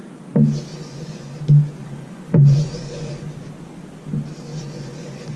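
A knife blade is stroked across a compound-loaded leather strop, giving several soft rubbing swipes. Two sharp knocks about two seconds apart stand out, the second one louder.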